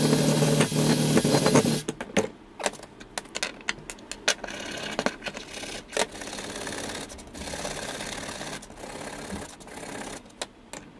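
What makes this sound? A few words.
power tool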